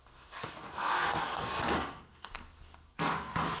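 A quiet shuffling noise, then a sudden thump about three seconds in.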